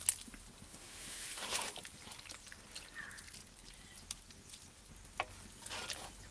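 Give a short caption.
A wooden spoon stirring and knocking in an iron wok of greens in water.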